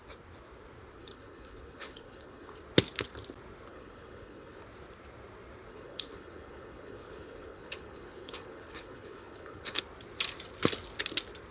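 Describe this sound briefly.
A handheld sickle sawing and scraping at a chaga conk on a birch trunk.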